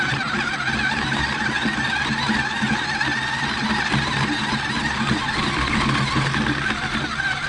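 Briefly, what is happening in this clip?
Brushed electric motor and gear drivetrain of an HB P1001 RC rock crawler whirring steadily as it drives over grass, heard close up from a camera riding in its cab.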